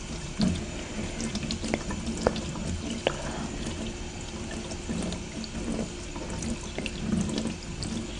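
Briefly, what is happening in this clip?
Tap water running steadily into a sink, with scattered small wet clicks and splashes. It serves as the layered sound of hair being rinsed during a hair wash.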